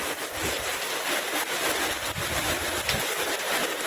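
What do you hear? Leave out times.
Heavy rain falling steadily on water, grass and leaves, a constant hiss, with a few short low rumbles of wind on the microphone.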